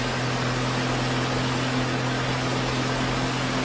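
Steady rushing of muddy floodwater across a road, with a low, even hum underneath.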